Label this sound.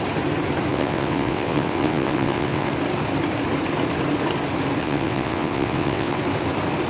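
rain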